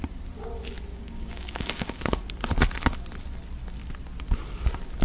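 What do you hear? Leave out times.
Bubble wrap crinkled and squeezed between the fingers close to the microphone: a dense, continuous crackling.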